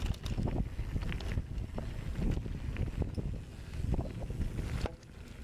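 Heavy wind noise buffeting the camera microphone, a loud low rumble, over the clicks and rattles of a mountain bike rolling on a dry dirt trail. The wind eases briefly near the end.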